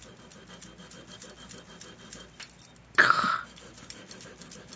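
Light clinking of metal chain links handled in the fingers, with one short scrape a little past halfway as the chain is rubbed across a black testing stone to leave a streak for a metal test.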